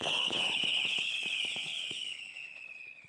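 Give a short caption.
Fireworks going off.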